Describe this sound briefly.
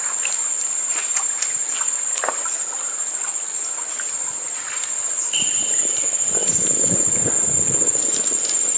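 Insects droning steadily at a high pitch in the open woods, with scattered small clicks and snaps from twigs and a small wood fire.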